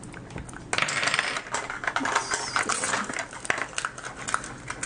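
Small hard-plastic Mini Brands miniatures and a plastic capsule ball clicking and clattering as they are handled and set down on a table, with a short burst of rustling about a second in.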